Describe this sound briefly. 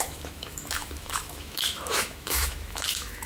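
Close-miked eating by hand: wet chewing and mouth sounds.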